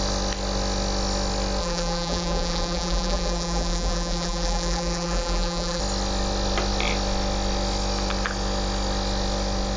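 Drive JetNeb compressor nebulizer running: a steady motor hum with a hiss of air, the sound of the unit working normally and pushing mist out of the medication cup.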